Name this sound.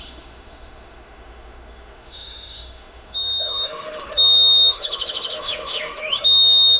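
smoke alarm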